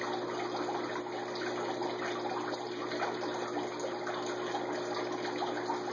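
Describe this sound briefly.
Air-driven aquarium sponge filters bubbling: a continuous crackling burble of air rising through water in their lift tubes, over a steady hum.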